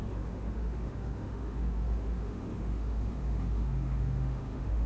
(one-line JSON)
{"title": "Lai, Pärnu, Pärnu maakond, Eesti - Inside the pipe of the concrete block", "date": "2019-10-11 14:30:00", "description": "Inside the pipe of the concrete block. On the bank of the Pärnu river. Some children play nearby. Weather was quite stormy. Mic was placed in the pipe. Recorder: Zoom H6, MSH-6 mic capsule", "latitude": "58.39", "longitude": "24.50", "altitude": "1", "timezone": "Europe/Tallinn"}